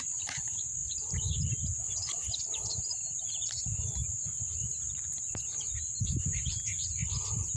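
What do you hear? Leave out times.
A steady high-pitched chorus of insects, such as crickets, carrying on without a break. Scattered sharp clicks and knocks of handling close to the microphone, and a low rumble now and then.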